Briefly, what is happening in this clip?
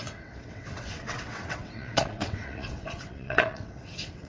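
A few faint, sharp knocks or clicks over a quiet background.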